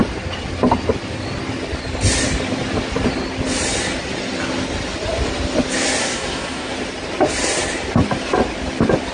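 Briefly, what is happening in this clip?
Wooden slats of a folding chair knocking against one another and the workbench as they are handled.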